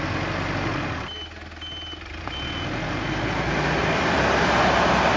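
A 4x4 ambulance on rubber snow tracks driving through deep snow: steady engine running with track and snow noise that grows louder toward the end. Three short high beeps sound between about one and two and a half seconds in.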